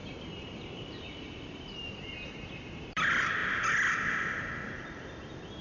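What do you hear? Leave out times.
Forest birds calling.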